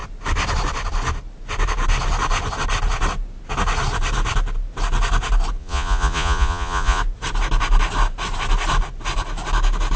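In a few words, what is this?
pen writing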